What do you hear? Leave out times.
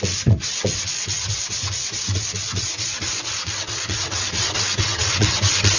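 A sanding sponge rubbed by hand over a sheet-metal gumball machine body in quick, steady back-and-forth strokes.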